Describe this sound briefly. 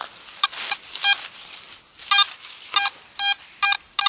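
Metal detector sounding its target tone.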